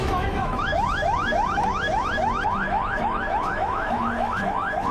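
Siren sounding in quick, evenly repeated rising sweeps, a little over three a second, over a low background rumble.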